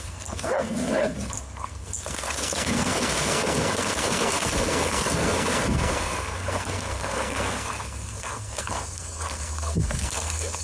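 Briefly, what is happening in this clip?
Two Irish Setters bounding into a creek after a thrown ball.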